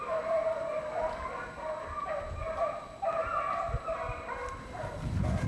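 A pack of beagles baying in chorus, several hounds' voices overlapping without a break, typical of hounds giving tongue as they run a rabbit's scent line. Near the end there is a close rustle and thumps.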